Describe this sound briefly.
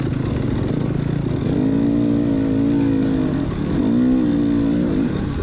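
Dirt bike engine ridden off-road.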